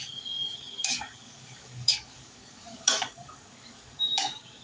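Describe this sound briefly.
Yellow plastic spatula stirring and scraping a sautéing onion-tomato mix in a stainless-steel kadhai: irregular taps and scrapes against the steel, with short high squeaks now and then.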